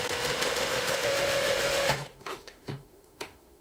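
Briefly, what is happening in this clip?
Sewing machine stitching quilt pieces in two runs.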